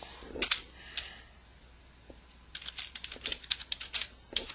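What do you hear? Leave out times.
Typing on a computer keyboard: quick runs of keystrokes in bursts.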